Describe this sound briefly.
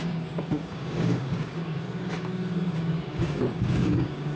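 A steady low machine hum, wavering slightly, with a handful of short metallic knocks and clinks as exhaust tubing and tools are handled on a steel bench.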